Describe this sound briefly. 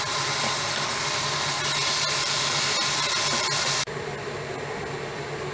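Kimchi and ground chicken sizzling in a frying pan while a wooden spatula stirs and scrapes it, with small clicks, over a steady hum.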